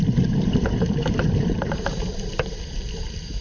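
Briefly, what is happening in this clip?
Underwater sound of scuba diving.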